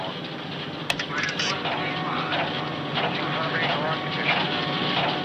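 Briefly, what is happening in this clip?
A low steady hum with faint voices under it.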